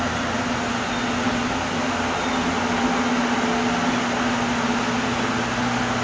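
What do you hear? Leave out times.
A steady hum over an even hiss, holding one pitch and level without a break.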